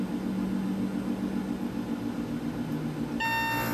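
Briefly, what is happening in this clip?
Intoxilyzer 5000 breathalyzer running its test sequence.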